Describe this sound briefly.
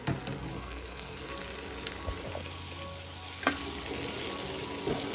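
Food frying in hot oil in a pan, sizzling steadily while a spatula stirs and scrapes it with frequent sharp clicks against the pan.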